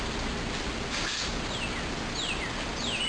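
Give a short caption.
A songbird calling outdoors.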